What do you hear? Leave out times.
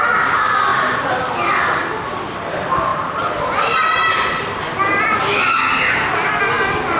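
Children's voices: several kids talking and calling out in high voices, one after another throughout.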